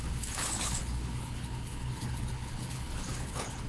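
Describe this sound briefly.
Interior of a moving Volvo 7000 city bus: a steady low engine drone with a faint steady whine. Short knocks and rattles from the body and fittings sound several times.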